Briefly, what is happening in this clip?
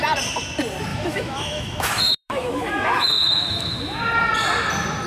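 Basketball game play on a hardwood gym floor: a ball bouncing, sneakers squeaking in short high chirps, and players and spectators calling out, echoing in the large gym.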